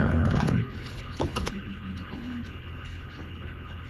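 A stack of trading cards handled and set down on a wooden table: a brief rustle ending in a sharp tap about half a second in, then a few faint ticks of handling.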